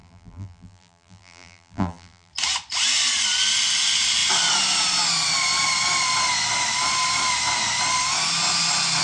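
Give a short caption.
Power drill driving a 3-inch hole saw through a plastic fuel cell. It starts with a few short bursts.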